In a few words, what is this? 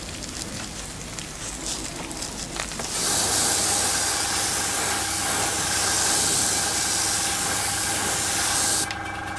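spray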